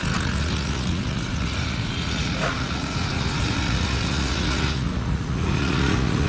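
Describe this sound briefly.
Road traffic: motor vehicle engines running and passing.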